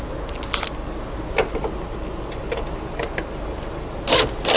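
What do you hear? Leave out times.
Power driver running a hex-head screw through wire mesh into sheet metal: a short blip.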